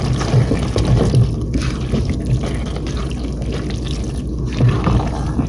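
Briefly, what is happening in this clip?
Spoon stirring macaroni, ground meat and melted cheese sauce in a pan: wet stirring with scattered small clicks and knocks of the spoon against the pan, over a steady hiss.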